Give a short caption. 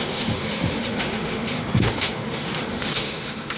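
A sheet of printer paper being folded and creased by hand on a hard floor: irregular rustling, rubbing and crinkling, with three louder knocks spread through.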